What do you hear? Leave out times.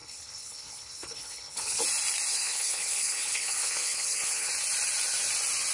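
Food sizzling in hot oil in a small non-stick pan on a portable butane gas stove.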